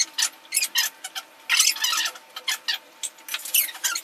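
Quick, high-pitched chattering voices in short bursts with gliding pitch, like conversation sped up, as people talk at a dinner table.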